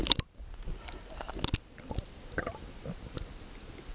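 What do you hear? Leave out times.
Underwater sound picked up by a camera submerged in the sea: muffled scattered clicks and crackles over a low rumble.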